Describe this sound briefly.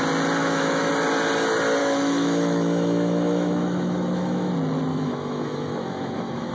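Iron-block 403 Chevy V8 on a 300-shot nitrous setup, heard from inside the truck's cab, pulling hard at full throttle from a roll.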